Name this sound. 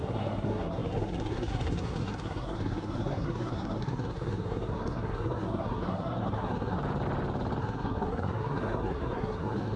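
boat engine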